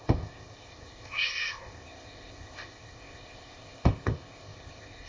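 A Munchkin cat gives one short meow about one and a half seconds in, its pitch rising then falling. Sharp knocks, louder than the meow, come once just before it and twice in quick succession later.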